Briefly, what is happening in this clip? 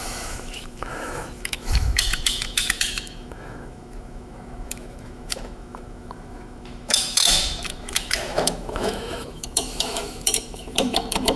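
Scattered metallic clicks and clinks of hand tools being handled: snap ring pliers picked up off the bench and a snap ring worked onto their tips.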